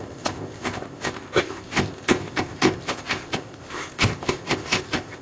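Chef's knife chopping fresh parsley on a plastic cutting board: quick, regular knocks of the blade on the board, about three a second, as the parsley is minced.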